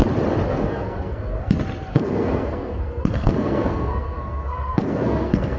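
Fireworks display: sharp bangs of shells bursting overhead about every second, over a running crackle. A thin whistle sounds through the second half.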